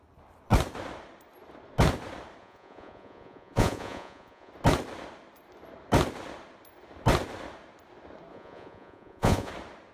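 Handgun shots fired singly: seven shots irregularly spaced about one to two seconds apart, each with a short echoing tail, and an eighth at the very end.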